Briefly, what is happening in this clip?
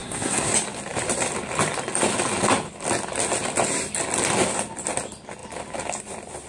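Clear plastic packaging crinkling and rustling as it is handled and pulled open, with many irregular sharp clicks.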